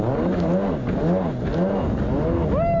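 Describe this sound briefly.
1990 Kawasaki JS550SX stand-up jet ski's two-stroke twin, breathing through a Coffman's half-pipe exhaust, revving up and down over and over under way, over the rush of water spray.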